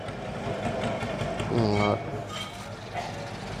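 Steady background noise with a brief voice about two seconds in.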